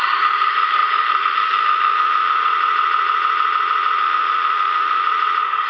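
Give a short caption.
Steady mechanical running sound from a radio-controlled 1:14.5 scale Mercedes SK tipper truck model as its dump body lowers: a continuous mid-pitched whine with no deep bass.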